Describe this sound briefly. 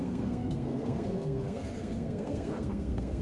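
Several motorcycle engines revving at once, their pitches rising and falling and overlapping one another.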